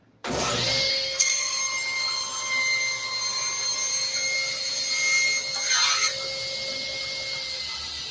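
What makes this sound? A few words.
table saw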